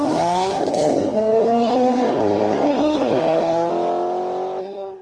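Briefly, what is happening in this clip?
Car engine accelerating hard through the gears.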